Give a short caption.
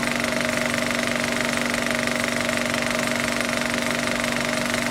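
A steady machine-like running sound: a fast, even rattle over a constant hum with several fixed tones, unchanging throughout.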